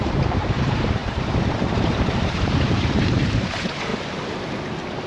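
Wind buffeting the microphone over the rush of choppy sea around a sailing yacht's hull: a steady noise with a heavy, fluttering low rumble.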